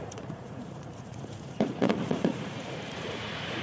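Japanese star mine fireworks barrage: a quick run of four or five sharp shell bursts about two seconds in, over a low rumble of more distant reports, then a soft hiss of burning sparks near the end.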